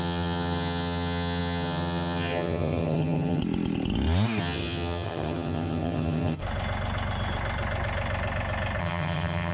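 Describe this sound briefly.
Husqvarna 372XP two-stroke chainsaw cutting through a log at full throttle, its note wavering under load.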